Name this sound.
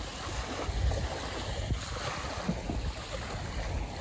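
wind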